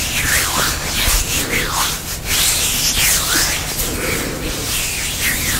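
A series of faint, soft swishes of hands making plucking motions close to the microphone.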